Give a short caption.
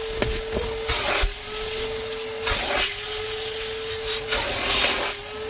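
Upholstery extractor's vacuum motor running while its hand tool is drawn over a fabric car seat. The motor's pitch steps up and down with each stroke.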